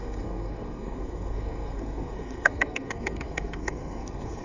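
Steady high-pitched insect drone, with a quick run of about nine short, sharp chirps a little past the middle that stand out above it.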